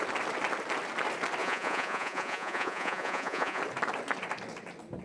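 Audience applauding, a dense patter of many hands clapping that fades and dies away near the end.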